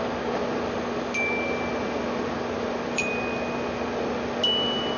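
Notes struck one at a time on a glockenspiel's metal bars: four sharp strikes about a second and a half apart, each ringing on briefly, the last three stepping upward in pitch. The notes are a short learned harmony pattern: a first key, then the first key plus one, then that key plus three.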